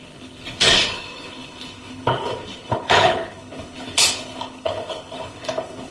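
Kitchen dishes clattering: a glass, plate and carton knocked and set down on a counter. Four sharp clinks about a second apart, the loudest just past the middle, then lighter clicks and taps.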